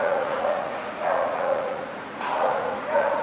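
Dogs barking and yipping in about five short pitched bursts during rough play between two dogs.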